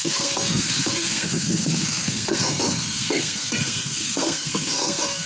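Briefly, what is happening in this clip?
Chopped tomatoes and other vegetables sizzling in hot oil in a metal pot.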